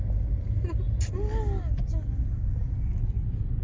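Steady low road rumble of a moving car heard from inside the cabin, with a short voice sound about one and a half seconds in. The sound cuts off suddenly just before the end.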